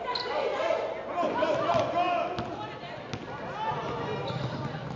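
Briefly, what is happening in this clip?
A basketball bouncing on a hardwood gym floor.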